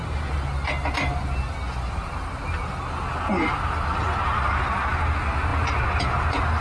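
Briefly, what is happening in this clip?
Scattered clicks and knocks of hand tools and metal hardware as a mud flap is fastened by hand inside a pickup's front wheel well.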